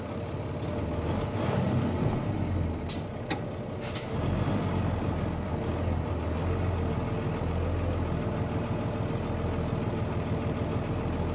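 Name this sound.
bus engine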